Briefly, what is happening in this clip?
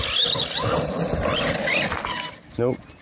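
Man whistling a tune in short phrases over the electric motor whine and tyre noise of an Arrma Big Rock RC monster truck driving on tarmac. A few sharp knocks.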